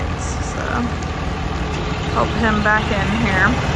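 Heavy-duty pickup truck towing a fifth-wheel travel trailer, driving slowly up with a low, steady engine rumble.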